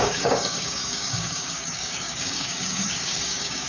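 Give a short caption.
Kitchen tap running steadily over canned red kidney beans in a strainer, rinsing off the canning liquid, with two short knocks early on.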